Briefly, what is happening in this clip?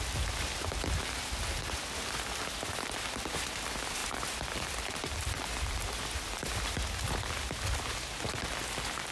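Heavy rain falling steadily, with individual drops hitting an umbrella overhead as frequent, irregular sharp taps.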